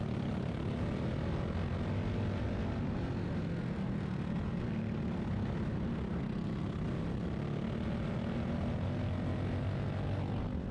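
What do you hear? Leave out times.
Modified Harbor Freight Predator 212 single-cylinder kart engine, high-compression and cammed, running hard under racing, its revs rising and falling. Other kart engines run close by, and the sound changes abruptly a few times.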